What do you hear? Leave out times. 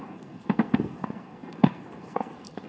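Aerial firework shells bursting.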